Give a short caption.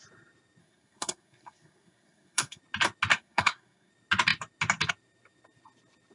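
Computer keyboard typing, in short runs of keystrokes with pauses between.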